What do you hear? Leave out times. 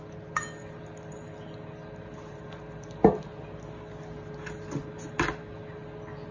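A stainless steel colander and a glass mixing bowl knocking together as drained glass noodles are tipped out and pressed down.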